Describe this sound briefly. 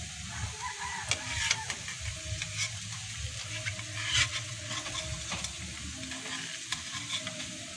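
Bananas sizzling steadily as they fry in hot oil in a metal pan.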